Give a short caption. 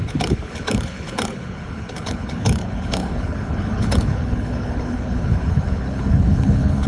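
Gas pump nozzle filling a vehicle's fuel tank: a steady low rush of fuel, with many sharp mechanical clicks throughout.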